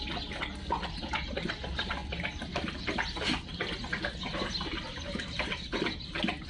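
Several dogs lapping water from a stainless steel bowl, a quick irregular patter of laps and splashes.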